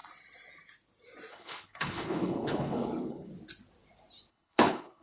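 IKEA kitchen drawer pulled out on its runners about two seconds in, a sliding, rattling sound lasting about a second as the utensils inside shift. A single sharp click follows near the end.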